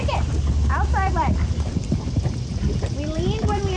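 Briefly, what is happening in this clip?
Soft hoofbeats of horses cantering on an arena's sand footing, with voices talking over them.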